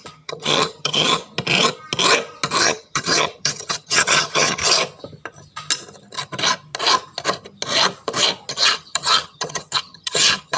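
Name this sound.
file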